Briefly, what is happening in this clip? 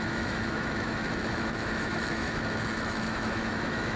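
FPV model aircraft's motor and propeller running steadily, heard from the onboard camera as a constant whine over rushing noise.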